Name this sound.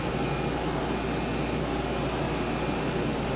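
electric train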